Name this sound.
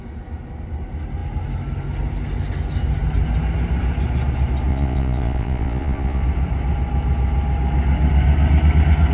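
diesel locomotive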